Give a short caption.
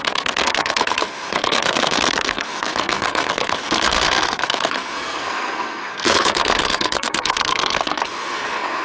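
7.62 mm M240B machine-gun fire in short rapid bursts, one after another with brief pauses between them, as in the 6-to-9-round bursts of a qualification course.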